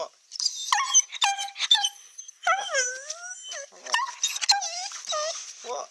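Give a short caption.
A puppy of about six months whining and yelping close to the microphone in many short calls that slide up and down in pitch.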